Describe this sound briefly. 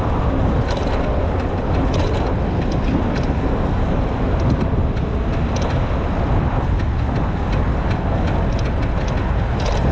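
Riding noise from a Citi Bike: a steady rumble of wind and road noise, with frequent small clicks and rattles as the bike rolls over the pavement, and traffic on the road alongside.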